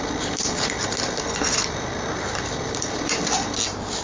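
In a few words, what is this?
pliers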